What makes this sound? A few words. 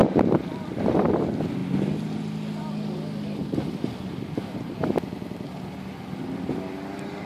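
car engine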